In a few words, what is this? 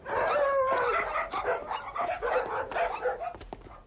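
dog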